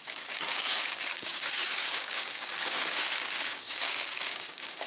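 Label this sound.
plastic bag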